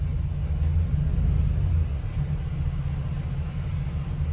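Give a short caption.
Alexander Dennis Enviro400 MMC double-decker bus on the move, heard from inside the cabin: a steady low engine and drivetrain rumble that swells and eases a few times, with a few light clicks and rattles.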